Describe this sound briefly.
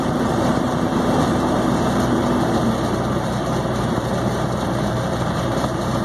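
Volvo B7TL double-decker bus's 7.3-litre diesel engine running steadily.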